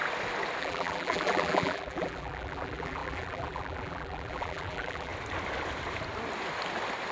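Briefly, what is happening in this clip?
Stream water heard underwater: a muffled rush with a steady hum and dense crackling.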